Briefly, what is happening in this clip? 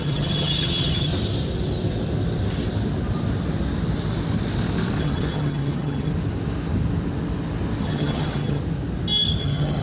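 Road and engine noise from inside a moving car, a steady low rumble.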